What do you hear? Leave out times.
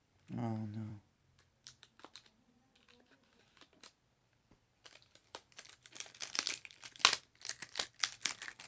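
Packaging crinkling and crackling as it is handled during an unboxing.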